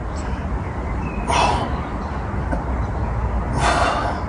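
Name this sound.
breathing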